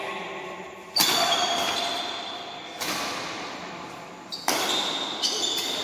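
Badminton racket strikes on the shuttlecock during a doubles rally: three sharp hits about a second and a half apart, each echoing in a large hall.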